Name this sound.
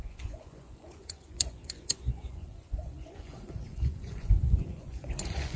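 lighter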